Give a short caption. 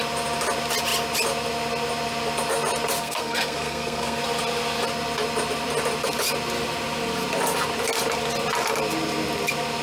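Scattered metal clicks and clinks as the chrome wire grille and other parts of a steel floor fan are handled and fastened, over a faint steady hum.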